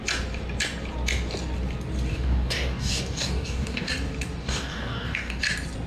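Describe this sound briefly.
Clear slime with lipstick mixed in, squeezed, folded and stretched by hand, making irregular sharp clicks and crackles.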